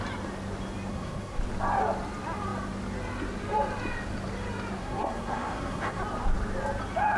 from/behind window, Novigrad, Croatia - at dawn, seaside, deers, seagulls, dogs ...
at dawn, nocturnal and day sonic scape merges, celebrating life with full voices ...
15 July 2014, 04:48